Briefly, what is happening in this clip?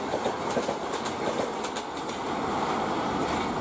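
A series of electric trains passing close by at speed, wheels clattering over the rail joints, with a continuous rumble that changes abruptly at several points.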